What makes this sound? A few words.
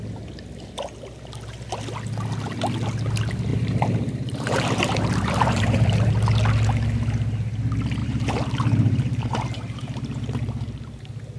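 lake waves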